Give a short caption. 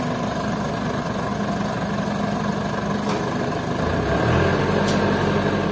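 Truck engine running to power a truck-mounted hydraulic crane as it lifts a teak log, its speed rising and falling several times with the lifting.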